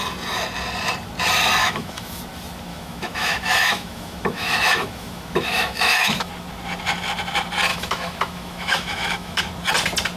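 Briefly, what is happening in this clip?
A freshly sharpened vintage chisel pared by hand across a maple block, cutting a chamfer and slicing end grain. It makes a few dozen short, crisp scraping strokes in quick runs with pauses between. These are test cuts of the newly honed edge.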